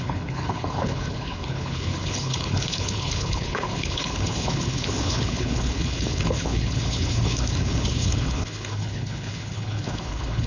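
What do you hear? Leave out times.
Ring donuts frying in oil in a pan over a wood fire, a steady sizzle over a low rumble. In the later part, birds chirp with short calls.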